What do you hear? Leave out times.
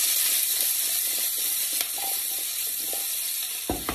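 Brussels sprouts sizzling in a frying pan with the lid lifted off, stirred with a spatula.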